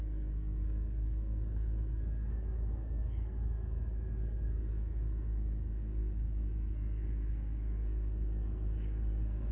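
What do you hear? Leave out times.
Car interior noise while driving.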